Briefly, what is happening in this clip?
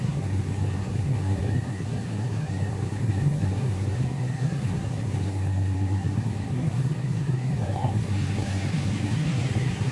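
Combine harvester running steadily under load: a constant low engine drone.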